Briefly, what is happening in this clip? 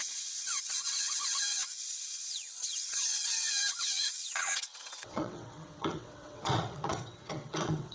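Angle grinder with an abrasive disc cutting into a clamped steel plate.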